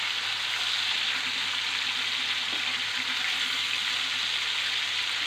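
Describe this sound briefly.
Pieces of rohu fish shallow-frying in hot oil in a pan: a steady sizzle with a few light clicks and scrapes of a spatula turning the pieces.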